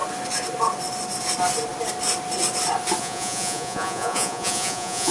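Graphite pencil sketching on sketchpad paper: a run of short, irregular scratching strokes.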